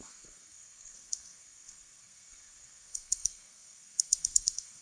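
Light, sharp clicks from a computer mouse and keyboard. There is a single click about a second in, two or three near three seconds, then a quick run of about six clicks around four to four and a half seconds.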